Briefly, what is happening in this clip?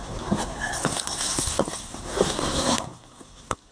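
Irregular sharp clicks and taps with bursts of rustling: handling noise among the engine-bay parts, with no engine running.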